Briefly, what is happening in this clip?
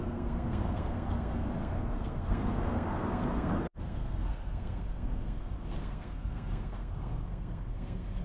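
Shuttle trolley bus running on the road: steady engine and road noise with a low hum.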